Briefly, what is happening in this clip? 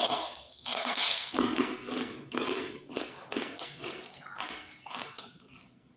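Close-miked crunching and chewing of crispy chicharon.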